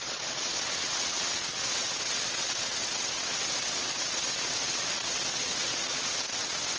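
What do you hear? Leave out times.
Niagara Falls' water pouring down just outside a rock tunnel opening: a loud, steady, unbroken rush of falling water.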